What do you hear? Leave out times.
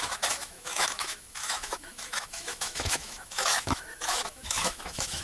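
Scissors cutting through a paper plate.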